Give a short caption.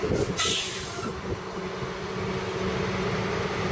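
Truck engine running steadily while the flatbed slowly drags the crated lift off the trailer.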